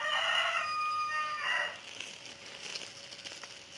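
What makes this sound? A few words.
rooster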